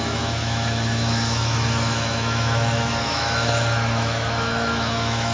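Steady low mechanical hum, a constant pitched drone with overtones, with faint soft swishing from a detailing brush scrubbing the seams of a foam-covered car.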